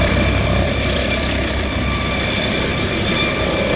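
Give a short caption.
Rescue helicopter running at close range, its rotor turning and its turbine giving a steady high whine over a low rumble. It lifts off and rises into a hover later on, growing a little louder.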